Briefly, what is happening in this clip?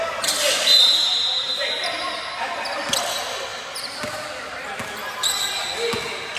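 A basketball bouncing on the hardwood floor of an echoing gym, among the voices of players and onlookers.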